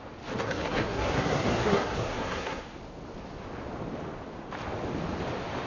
At the beach, Windy, Sound of the waves
Zoom H6+Rode NT4
Penghu County, Magong City, 201縣道, 23 October 2014